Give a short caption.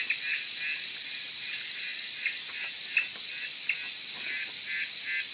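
Chorus of insects: a steady high-pitched chirring with repeated trains of rapid chirps over it.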